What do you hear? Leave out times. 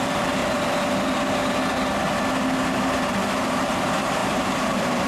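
Frecciarossa ETR 500 high-speed train rolling along the platform.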